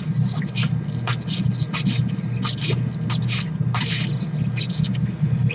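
Stack of glossy 2016 Elite football trading cards being flipped through by gloved hands: a run of soft, irregular scrapes and ticks as card slides over card, over a low steady hum.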